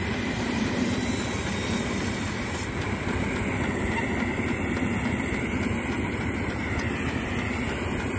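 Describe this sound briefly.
7¼-inch gauge miniature steam locomotive running along the track, heard from the driving seat: a steady, loud mix of the engine working and the wheels on the rails.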